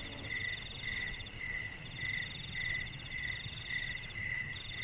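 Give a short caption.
Chorus of night insects, several calling at once at different pitches, each a steady pulsing trill.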